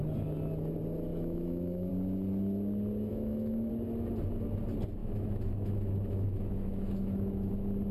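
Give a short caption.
BMW E36 M3's straight-six engine running hard on track, heard from inside the cabin. The engine note climbs as the car accelerates and drops back at gear changes and lifts, several times over.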